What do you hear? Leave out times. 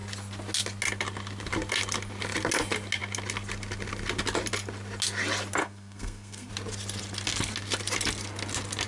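Scattered clicks, knocks and light metallic clatter as the metal chassis of a Tandberg Sølvsuper 12 radio amplifier is handled on a workbench and its bottom-plate screws are undone with a screwdriver.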